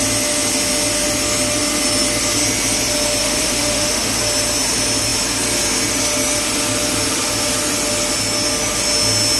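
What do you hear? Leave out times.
CWF ultrafine powder grinder, an air-classifying mill with a suction conveying fan, running steadily under load while it grinds material to powder. It gives a loud, constant hum and rush of air with a steady tone that does not change.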